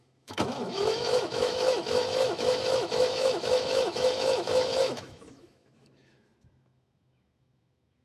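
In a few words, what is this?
starter motor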